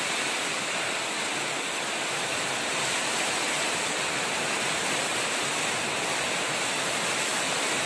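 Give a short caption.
Heavy rain pouring down in strong wind: a steady, loud rush of falling water.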